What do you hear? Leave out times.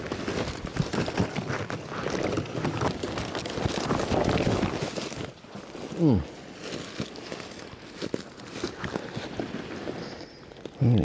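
Branches and dry leaves brushing, snapping and crackling against clothing and gear, with footsteps, as someone pushes through dense thorn bush; the sound comes in irregular bursts.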